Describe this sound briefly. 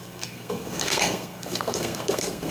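Kittens scrambling and play-fighting on a plastic cage floor.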